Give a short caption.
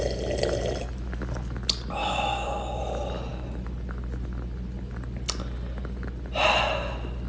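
A person sipping hot mulled wine from a glass mug: a slurping sip, two sharp clicks, and two short breathy exhales after swallowing.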